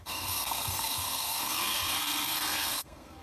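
Water running from a bathroom sink tap for about three seconds, starting and stopping abruptly.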